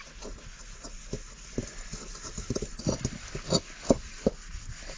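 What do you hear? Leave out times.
Kitchen cooking sounds: pots and utensils clinking, knocking and scraping at irregular intervals.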